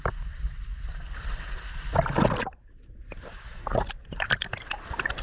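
Sea water sloshing and splashing right at the camera as a freediver swims, with gurgling and quick bubbly clicks. About halfway through the sound briefly goes dull and muffled, then the splashing and bubbling pick up again.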